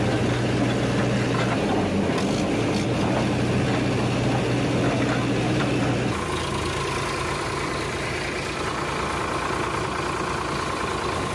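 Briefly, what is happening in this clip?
Vehicle engine running steadily.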